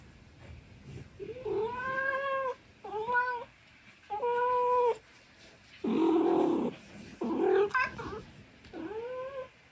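Minuet cat meowing over and over, six drawn-out calls starting about a second in. Most are steady in pitch and two in the middle are rougher. It is calling for its owner, who has suddenly gone out of sight.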